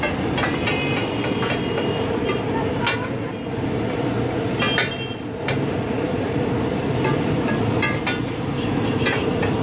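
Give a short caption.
Steady low roar from a gas-fired upside-down tawa stall and the street around it, with irregular sharp knocks and clatters of work at the stall.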